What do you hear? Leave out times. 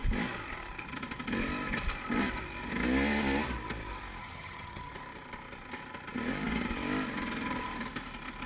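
KTM 300 EXC two-stroke single-cylinder enduro engine revving in short surges and dropping back between them as the bike is ridden over stone steps and rough ground, with a couple of sharp knocks and some clatter.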